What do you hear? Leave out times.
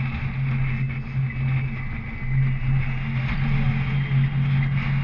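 Boat motor running steadily with a constant low hum, under a wash of water and wind noise.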